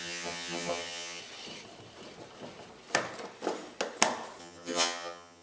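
Plastic hand-crank vegetable spiralizer being turned, its blades cutting zucchini into thin strips with a steady grating sound for about two seconds. Then come about five sharp plastic clicks and knocks as its lid and crank are worked loose and lifted off.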